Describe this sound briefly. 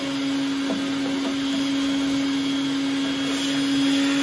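Vacuum running steadily, sucking sludge out of a high-efficiency gas furnace's condensate trap and drain lines.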